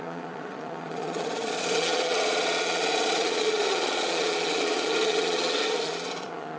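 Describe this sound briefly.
Wood lathe running with a steady hum while a turning tool cuts the spinning wooden urn.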